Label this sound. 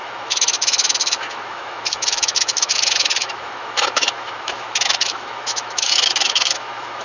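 ratchet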